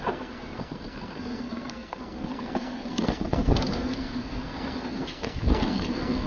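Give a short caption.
Mountain bike riding fast down a dirt forest trail: tyres rolling and the bike rattling over the ground.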